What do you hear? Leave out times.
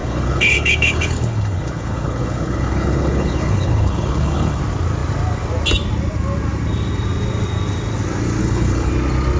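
A TVS Raider 125's single-cylinder engine runs as the motorcycle rides through city traffic.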